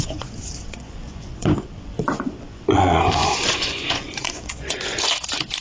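Foil booster pack of trading cards being handled and crinkled, with one sharp tap a little over a second in and a run of crinkling and tearing near the end as the pack is worked open.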